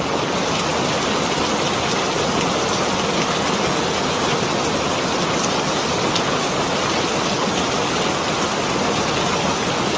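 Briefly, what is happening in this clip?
Steady rain, a dense, even hiss of drops splashing onto a puddle, with the odd louder drop standing out.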